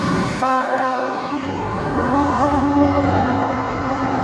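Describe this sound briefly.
Truck air horns blowing long, steady multi-note chords.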